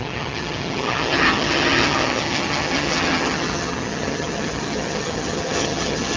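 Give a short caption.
Boeing 777 twin-engine jet airliner on final approach with gear down, passing low overhead.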